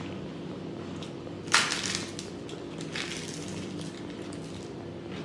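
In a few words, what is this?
papad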